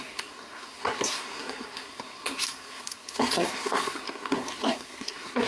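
Irregular footsteps and small knocks on wooden floorboards inside a small wooden sauna room, a handful of short thuds and clicks with the strongest just under three and a half seconds in.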